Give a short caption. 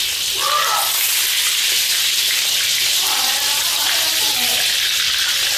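Whole frogs frying in hot oil in a wok, a steady sizzle, as they are stirred and turned with a metal ladle.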